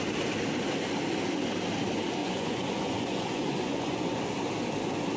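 Steady rushing of flowing river water, with a brief low thump near the end.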